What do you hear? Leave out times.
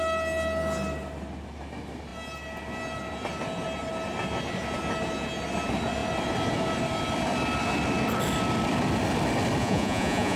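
An Indian Railways electric locomotive's horn blares and drops slightly in pitch as the engine passes close by.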